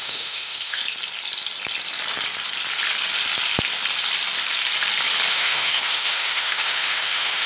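Whole bhola fish frying in hot mustard oil in a kadai: a steady sizzle, with a few sharp clicks as more fish go into the oil.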